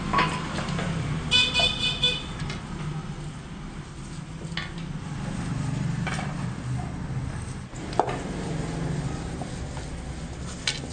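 A short, pulsing vehicle horn toot about one and a half seconds in, over a steady low rumble, with a few scattered knocks.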